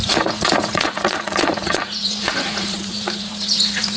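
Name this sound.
chopping and frying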